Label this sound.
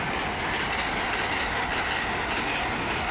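level crossing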